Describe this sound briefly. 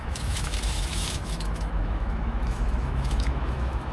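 Steady low outdoor rumble.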